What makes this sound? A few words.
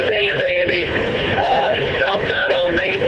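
radio voice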